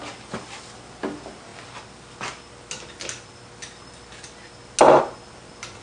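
Hand tools being handled in a workshop: scattered light clicks and clinks, with one sharp knock about five seconds in.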